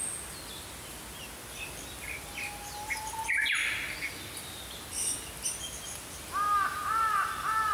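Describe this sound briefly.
Small woodland birds singing and calling. Several birds are heard.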